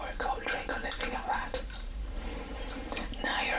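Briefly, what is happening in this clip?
A woman whispering in short phrases.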